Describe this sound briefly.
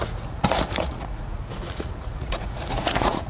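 Plastic food packaging and the foil-lined insulated cool bag crinkling and rustling in short irregular bursts as items are lifted and moved around inside it.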